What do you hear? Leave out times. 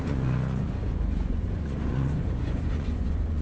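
Can-Am Maverick Sport side-by-side's 100 hp Rotax V-twin engine running under load while driving, its pitch rising and falling several times as the throttle is worked.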